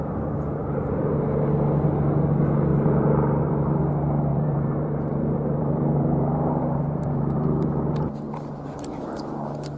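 Helicopter flying low overhead: a steady engine hum over a fast, even beat of the rotor blades. About eight seconds in, the sound drops suddenly to a fainter hum, with a few sharp clicks.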